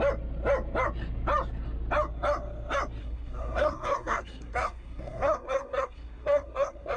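A dog excitedly barking and yipping inside a tractor cab, short calls about three a second, over the steady low hum of the running tractor engine.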